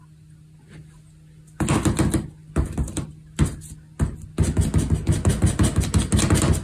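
Foam sponge dauber dabbing glue onto a chipboard strip and paper, a quick run of strokes in several bursts starting about two seconds in, the longest near the end.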